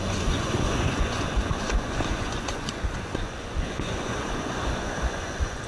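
Ocean surf washing and wind buffeting the microphone, a steady rushing noise, with a few sharp clicks, the loudest about four seconds in.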